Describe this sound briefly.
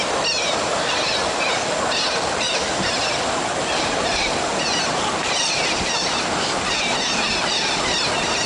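A chorus of many birds calling at once: short, high chirping notes in quick clusters, overlapping with one another, over a steady low background hum.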